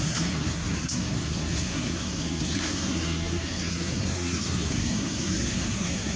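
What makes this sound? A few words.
motor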